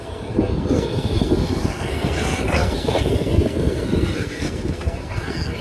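Wind noise on the microphone, with the faint whine of a distant brushless electric RC car motor rising and falling in pitch as it drives.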